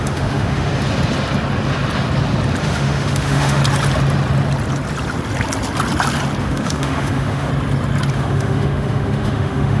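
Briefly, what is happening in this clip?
Steady low drone of a vessel's engine over a constant wash of noise, easing slightly a few times.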